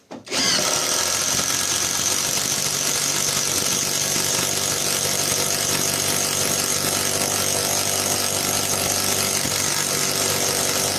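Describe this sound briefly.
Catpower 4226 cordless impact wrench running steadily under load, boring a 30 mm self-feed bit into an old wooden beam.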